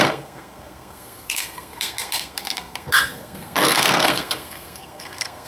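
Plastic Loc-Line ball-and-socket coolant hose segments and small plastic nozzles being handled and snapped together: a scattered run of sharp plastic clicks, with a couple of brief rattling shuffles as the pieces are picked from the tray.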